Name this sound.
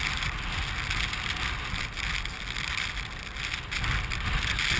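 wind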